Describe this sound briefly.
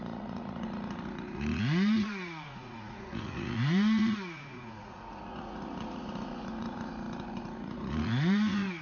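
Ported big-bore Husqvarna 372 XP two-stroke chainsaw idling.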